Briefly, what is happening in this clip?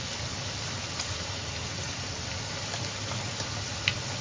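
Batter-coated eggplant slices deep-frying in oil in a pan: a steady sizzle with scattered crackles and pops.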